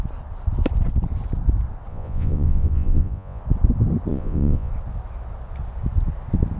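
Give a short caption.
Uneven low thudding and rumbling from a handheld camera being carried fast across a grass field: the camera-holder's footsteps with wind and handling noise on the microphone.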